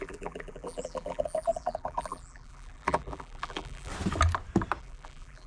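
Liquid pouring from a Stihl canister into a container, with a gurgle whose pitch rises steadily as the container fills, then cuts off sharply about two seconds in. Then a few plastic knocks as the can and its cap are handled.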